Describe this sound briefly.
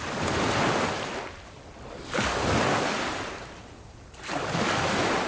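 Surf washing in.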